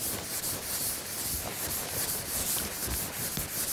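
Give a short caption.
A board eraser rubbed back and forth across a chalkboard, wiping off chalk in quick repeated strokes, with a few knocks.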